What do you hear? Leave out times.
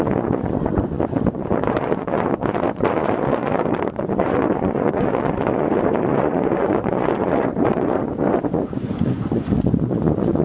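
A dog sled running over packed snow behind a team of huskies: a continuous scraping rush from the runners with frequent knocks and jolts. Wind buffets the microphone throughout.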